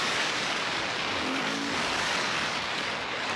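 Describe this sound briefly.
Enduro dirt bike ridden along a trail, heard through a helmet-mounted camera: wind rushing over the microphone covers most of the sound, with the engine coming through faintly in a few short revs.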